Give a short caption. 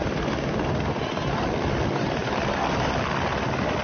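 Helicopter hovering low over the surf, its rotor and engine noise loud and steady throughout.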